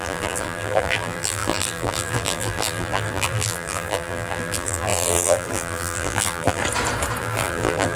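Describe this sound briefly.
Close-miked eating of noodles: wet chewing and sharp mouth clicks throughout.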